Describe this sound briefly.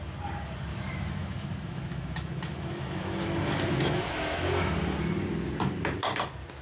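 A metal fork stirring thick batter in a stainless steel bowl, scraping the bowl and striking its side in sharp clinks now and then, some in quick runs of three or four.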